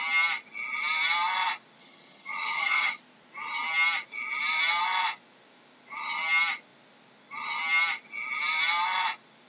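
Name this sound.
animal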